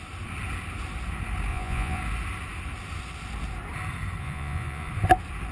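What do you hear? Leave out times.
Airflow rushing over the camera microphone of a paraglider in flight, a steady low rumble that swells and eases.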